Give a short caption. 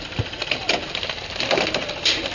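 Irregular sharp clicks and rattles from an airsoft player moving on foot with his rifle and gear.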